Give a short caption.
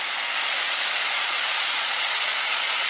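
Homemade experimental jet engine running loud and steady with a high whine.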